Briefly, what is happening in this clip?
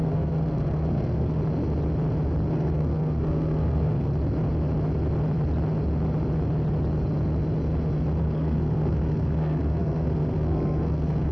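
Cabin drone of an ATR 42-300's twin turboprop engines and propellers on final approach, loud and steady, with a strong low hum.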